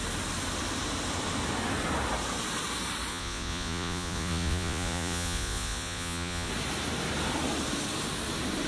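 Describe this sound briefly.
Road traffic on a wet road.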